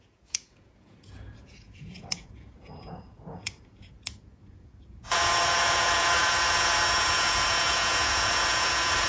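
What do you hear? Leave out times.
Handheld mini electric rotary tool drilling into a crab claw's shell.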